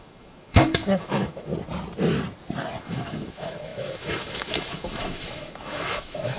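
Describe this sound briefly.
A bow shot at a black bear.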